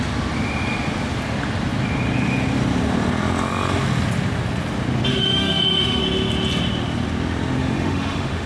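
City road traffic: cars passing with a steady engine and tyre noise. A brief higher-pitched tone sounds about five seconds in.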